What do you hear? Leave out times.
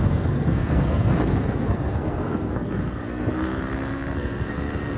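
Dirt bike engines revving up and easing off again and again, the engine note rising and falling with the throttle.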